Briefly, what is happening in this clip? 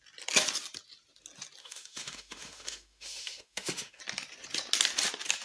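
Cardboard box and clear plastic blister packaging being handled and opened: tearing, crinkling and rattling in short bursts, some as rapid runs of clicks.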